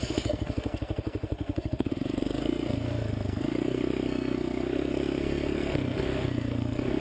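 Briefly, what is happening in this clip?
Kawasaki KLR 650's single-cylinder engine running under way.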